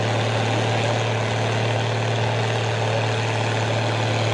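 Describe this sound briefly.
International Harvester farm tractor's diesel engine idling steadily, a constant low drone that holds the same pitch throughout.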